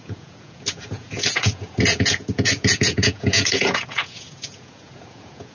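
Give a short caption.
Sheets of paper and cardstock being handled and slid across a scrapbook layout, in three spells of scratchy rustling with short quiet gaps between.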